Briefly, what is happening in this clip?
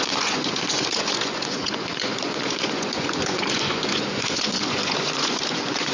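Plastic packaging of a pack of foam darts crinkling and crackling as it is handled and worked open.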